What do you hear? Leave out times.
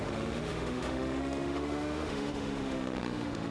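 KTM 450 SMR supermoto's single-cylinder four-stroke engine under racing load, heard from the rider's helmet. Its pitch climbs again and again as it accelerates and drops as the throttle is closed for the next corner.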